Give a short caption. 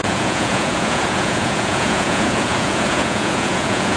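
Whitewater of North St Vrain Creek rushing and cascading over granite boulders: a loud, steady rush of water.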